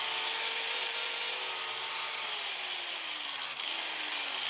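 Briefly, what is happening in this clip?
Small electric angle grinder with an abrasive disc grinding on a knife at the metal collar of its wooden handle.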